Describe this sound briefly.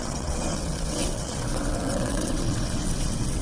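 Homemade electric lawnmower running: its 24 V electric blade motor, taken from a scooter, spins a brush-cutter blade through the grass while hoverboard hub motors drive it across the lawn, giving a steady whirring noise.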